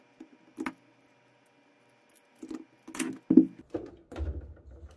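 Handling noise from hands working on a lithium battery pack and a stiff fiberglass insulating sheet: scattered small clicks and taps, with a few louder clacks about three seconds in.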